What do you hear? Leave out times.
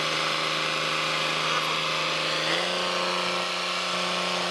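An engine running steadily, a low hum held at one pitch that jumps abruptly a few times.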